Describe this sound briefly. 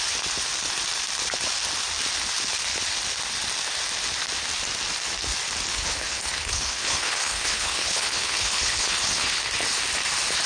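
Steady rain falling, with scattered single drips clicking.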